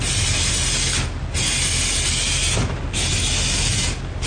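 Aerosol can of clear spray paint spraying a clear coat in bursts of about a second each: three bursts with short pauses between, and a fourth starting near the end.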